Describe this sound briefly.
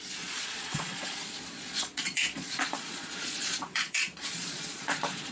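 Metal drywall taping knife scraping joint compound, smoothing the mud along the edge of a corner bead and working it off a mud pan: many short, irregular scrapes and clicks.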